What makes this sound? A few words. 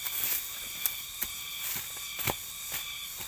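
hoe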